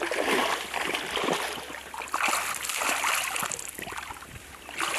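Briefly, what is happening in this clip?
A hooked pike thrashing and splashing at the water's surface in irregular bursts as it is played on the line.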